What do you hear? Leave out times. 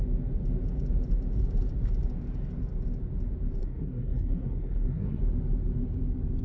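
Car engine and road rumble heard from inside the cabin.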